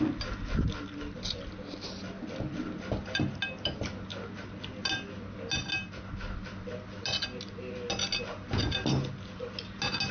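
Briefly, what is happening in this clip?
Metal spoon clinking and scraping against a ceramic plate while noodles are scooped up: many short, irregular clinks with a light ring.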